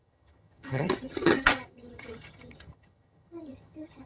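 A metal knife scraping and clinking against a container, loudest in a burst of about a second that starts about a second in.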